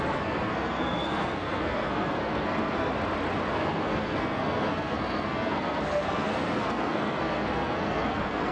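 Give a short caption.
Steady, loud running noise of a moving vehicle.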